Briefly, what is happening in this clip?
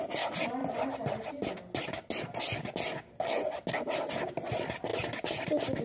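Slime mixture with shaving foam being stirred in a bowl: a utensil scraping and rubbing against the bowl in quick, irregular strokes.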